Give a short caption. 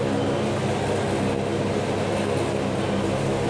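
Three motorcycle engines running together at a steady, loud pitch as the riders circle inside a steel-mesh globe of death.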